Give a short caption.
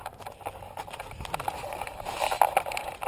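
Action camera on a walking dog's harness knocking and rustling as it jostles, with the dog's footfalls on a dirt trail as many short clicks.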